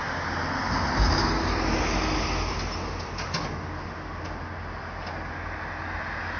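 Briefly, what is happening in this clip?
Road traffic passing by, with cars swelling in and out, and wind rumbling on the microphone.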